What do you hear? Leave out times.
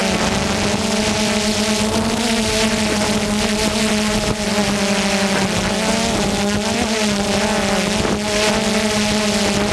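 DJI Phantom 2 quadcopter's motors and propellers humming in flight, heard close up from the camera mounted on the drone.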